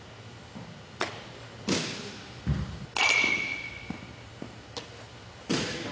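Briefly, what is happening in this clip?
Sharp knocks of softballs being hit and landing on turf or in a glove, echoing in a large indoor hall. Two of the knocks carry a brief ringing ping. There are short shouts between them.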